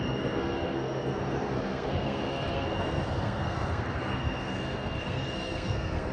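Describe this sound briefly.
Grumman Gulfstream I twin turboprop with Rolls-Royce Dart engines rolling along the runway: a steady high turbine whine over a low propeller hum.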